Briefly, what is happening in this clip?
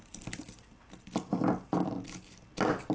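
Tarot cards being handled and laid out: a string of short rustles and taps.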